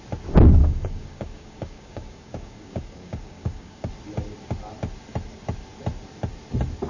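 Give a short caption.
Knocks and thumps in the back seat of a police car.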